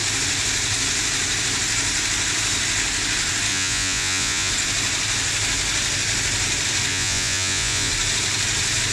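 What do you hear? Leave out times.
Steady background noise: an even hiss with a low hum beneath, unchanging throughout.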